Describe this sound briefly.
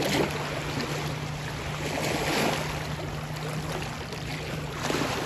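Wind buffeting the microphone over choppy lake water, with small waves lapping, in uneven surges.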